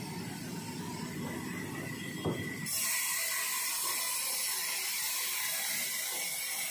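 Sawmill band saw running with a log being fed through it by hand. A low dense rumble at first and a sharp knock just before two and a half seconds in, then a steady high hiss of the blade cutting through the wood.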